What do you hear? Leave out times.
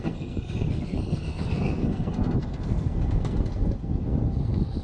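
Go-kart running at speed, heard from the driver's seat: a steady, loud low rumble.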